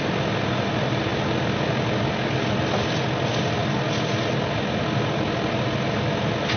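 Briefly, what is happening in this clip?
Steady low mechanical hum with a rushing noise, from kitchen equipment running while a covered pot of curry simmers.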